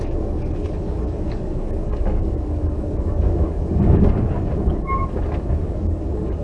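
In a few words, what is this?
train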